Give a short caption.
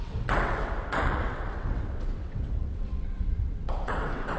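Table tennis ball clicking off the rackets and bouncing on the table.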